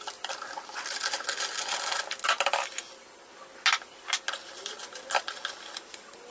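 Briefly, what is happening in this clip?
Metal parts of an old Sargent hand plane clicking and clinking against a granite slab as the plane is taken apart, with the scrape and turning of a screwdriver in between. The knocks come irregularly.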